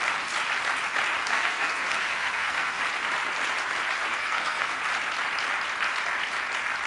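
Audience applauding steadily, the dense patter of many hands clapping.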